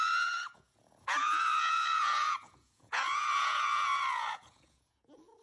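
Pug screaming in protest at having its nails clipped: three long, high cries of a second or so each with short breaks between, the first rising in pitch as it starts.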